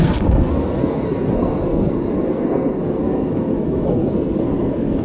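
Steady wind on the microphone and water lapping around a small boat at sea, with a brief knock under half a second in.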